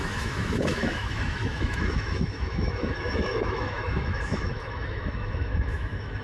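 Passenger train coaches running on the rails at speed: a continuous rumble of wheels with irregular knocks, and a thin, steady, high-pitched wheel squeal joining about one and a half seconds in.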